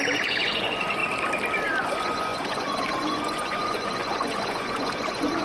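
Steady rush of water running over small forest cascades into a pool. High whistled calls sound over it, with a fast trill near the start and a long whistle followed by a rapid high ticking later on.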